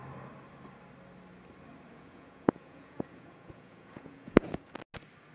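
Low, steady background room noise with a few sharp clicks about two and a half seconds in, then a quick cluster of clicks near the end.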